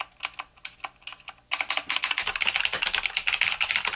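Mechanical keyboard with clicky blue switches: a few separate key presses clicking, then from a bit under two seconds in a fast, continuous run of typing.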